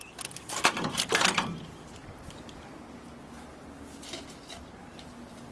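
Clattering of metal brackets and wiring being wrenched loose from a scrapped motor-drive cabinet, a quick run of clicks and knocks for about two seconds. After that come only a couple of faint knocks over a faint steady low hum.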